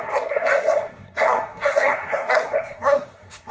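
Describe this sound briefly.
Several dogs barking and yelping at once.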